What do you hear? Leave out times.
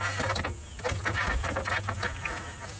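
Scattered metal clicks and knocks as solar-panel mounting clips and aluminium racking rails are handled.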